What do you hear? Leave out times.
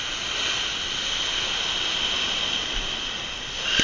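Heavy surf breaking against a rocky cliff base, a steady rushing noise.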